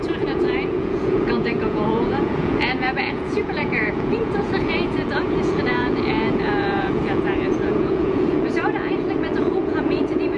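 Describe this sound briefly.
Train running, heard from inside the carriage: a steady low rumble under a woman talking.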